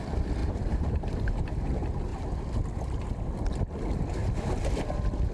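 Wind buffeting the microphone: a loud, steady low rumble with no voices.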